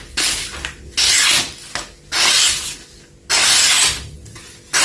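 Tsunehisa SRS13 210 mm kitchen knife slicing through a hand-held sheet of glossy leaflet paper in a sharpness test: five slicing strokes, about one a second, each a short papery hiss.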